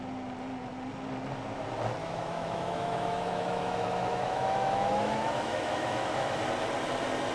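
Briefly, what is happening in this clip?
Optimum 9900 high-speed blender motor running, blending a thick raw-chocolate mixture.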